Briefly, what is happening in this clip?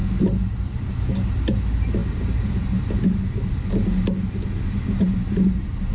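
Steady low rumble, with a few light metallic clicks of a wrench working a bolt on a rear disc brake caliper.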